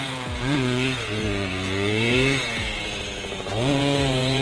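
Suzuki JR80 two-stroke mini dirt bike engine revving up and dropping back several times as it is ridden. It is loudest at first and grows fainter after about half a second as the bike moves away.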